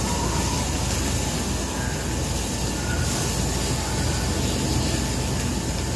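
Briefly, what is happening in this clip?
Steady background hiss with a low rumble, even throughout and with no distinct events.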